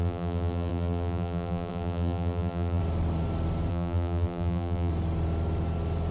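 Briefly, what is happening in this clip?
Cessna 172's piston engine and propeller droning steadily in flight, heard inside the cabin: a loud, even low hum with a thin high tone that wavers slightly in pitch above it.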